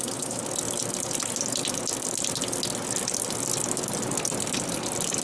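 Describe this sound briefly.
A thin stream of water falling from beneath the engine and splashing onto wet pavement, with scattered sharper drip splashes.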